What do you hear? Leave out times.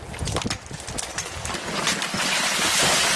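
Rockfall.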